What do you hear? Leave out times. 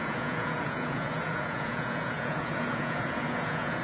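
Airblast orchard sprayer running steadily, its large fan blowing spray mist, a loud even rush with a low hum underneath.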